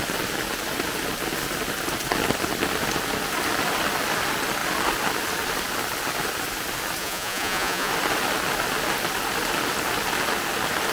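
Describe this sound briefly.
Heavy rain, a downpour, falling steadily on a paved lane and the leaves around it, a dense, even patter.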